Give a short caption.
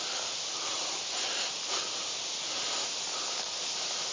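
Footsteps rustling and crunching irregularly through long grass and undergrowth, over a steady outdoor hiss.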